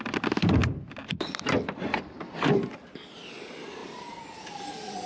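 Mercedes W203 C-Class bonnet being opened: the release lever pulled and the latch clicking free, then a run of clicks and knocks over about three seconds as the bonnet is unlatched and lifted. After that only a faint steady hiss remains.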